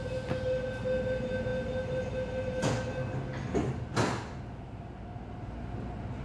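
Door-closing warning on an MTR East Rail line mid-life-refurbished train: a steady warning tone for about three and a half seconds, then the sliding doors shut with two loud rushes about two and a half and three and a half seconds in. A low hum from the train continues underneath.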